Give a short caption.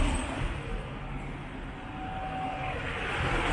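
Street traffic: two vehicles pass close by.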